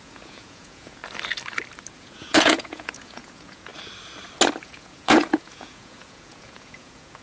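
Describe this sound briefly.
Hands working in shallow muddy water to catch mud snails.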